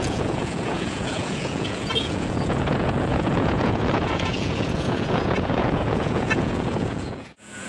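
Loud wind buffeting the microphone on a moving motorized two-wheeler, with road and engine noise underneath. It cuts off abruptly near the end.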